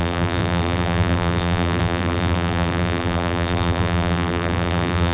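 Steady outdoor rushing noise with a low rumble underneath, and a few faint short high chirps now and then.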